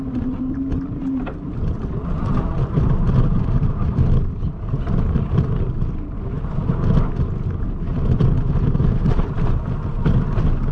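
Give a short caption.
Mountain bike rolling over a dirt trail, with a steady rumble and many small rattles and clicks, and wind buffeting the camera microphone.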